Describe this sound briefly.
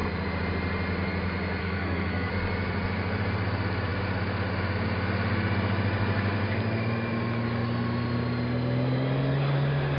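Touring motorcycle engine running at road speed.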